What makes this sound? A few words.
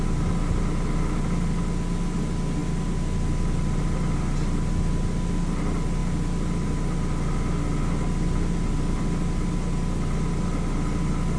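machine hum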